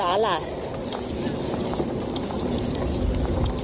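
Wind rushing over the microphone of a moving bicycle rider, a steady noise with a low rumble that grows stronger near the end; a short spoken word at the start.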